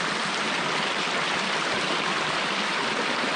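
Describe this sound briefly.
Water of the Wedenbach brook rushing steadily down a small cascade waterfall over tufa rock.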